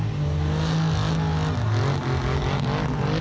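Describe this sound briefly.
Car engine revving hard at high rpm during a burnout, its pitch rising and falling as the throttle works, over the rushing noise of spinning tyres.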